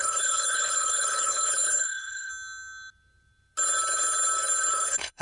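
Telephone ringing twice, the first ring trailing off and the second cut off suddenly as the call is answered.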